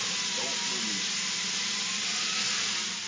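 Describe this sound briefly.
Welding arc crackling and hissing in long steady runs.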